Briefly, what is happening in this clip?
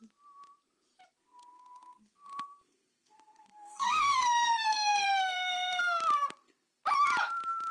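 Husky-type puppy whining in short high squeaks.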